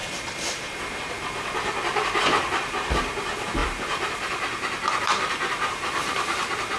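Man drawing on a tobacco pipe while lighting it with a match: repeated short breathy puffs. A single sharp click comes a little after four and a half seconds in.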